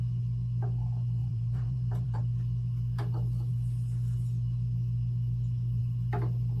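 A steady low hum, with a scattering of faint clicks and light glass taps as test tubes and a small glass vial are handled in an acrylic test-tube rack.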